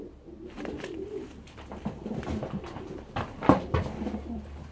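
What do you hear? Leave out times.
Domestic racing pigeons cooing.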